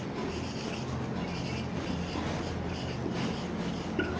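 Marker writing on a whiteboard: faint, irregular strokes as a word is written out.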